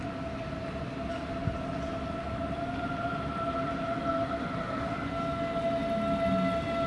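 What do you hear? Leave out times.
A train at the platform.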